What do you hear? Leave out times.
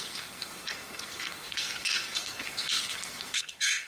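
Tulip and daffodil leaves and stems rustling and rubbing as a hand handles and arranges them in a vase: a run of faint crisp crackles and ticks.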